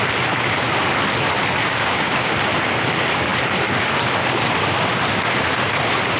Mechelen, Belgique - Fountains
The Jef Denyn fountains. The stream is completely aleatory. At the beginning, a worried moorhen.
Mechelen, Belgium, 21 October 2018